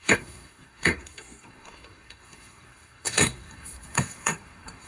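About five sharp metallic clicks and knocks, the loudest a little past halfway, as a motorcycle fork stanchion with its bushings is handled and fitted into the fork slider.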